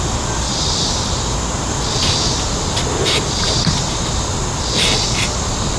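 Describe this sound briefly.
Hands fitting a piston, steel wrist pin and connecting rod together: scattered light metal clicks and clinks, a couple of them ringing briefly.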